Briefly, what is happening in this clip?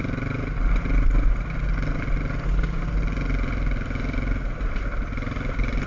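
Quad bike (ATV) engine running faintly at a steady cruise, swelling a little in level now and then.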